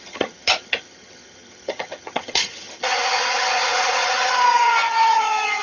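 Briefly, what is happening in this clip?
Workshop power tool sounds.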